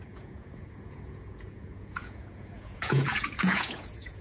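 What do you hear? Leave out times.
Small die-cast toy car dropped into a swimming pool.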